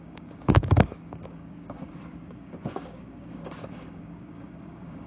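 Handling noise from a phone camera being moved about: a quick cluster of loud knocks about a second in, then a few lighter taps and rustles over a steady low hum.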